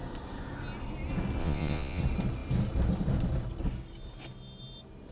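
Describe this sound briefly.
Car driving on a wet highway, heard from inside the cabin.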